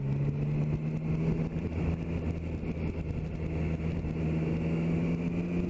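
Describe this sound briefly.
Triumph Tiger Sport 660's three-cylinder engine heard from the saddle while riding.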